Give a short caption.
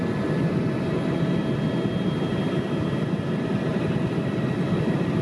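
Helicopter in flight: a loud, steady engine and rotor noise with a thin steady whine at several pitches above it.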